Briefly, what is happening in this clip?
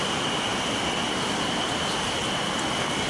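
A river rushing steadily, with a continuous high-pitched insect drone over it, which is taken for cicadas already singing in late May.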